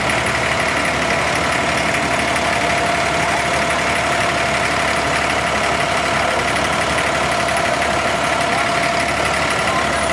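Diesel engine of a wooden abra water taxi running steadily, heard from on board.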